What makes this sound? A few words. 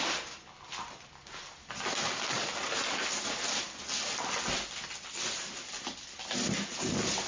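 fabric rustling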